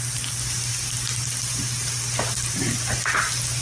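Saltine-crumbed pork schnitzel frying in margarine in a skillet: a steady, quiet sizzle with scattered small crackles over a low hum.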